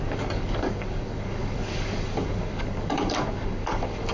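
Short plastic clicks and taps as AA batteries are pressed into the battery compartment of a Casio SE-S400 cash register. One click comes about a second in and a quick cluster of clicks about three seconds in.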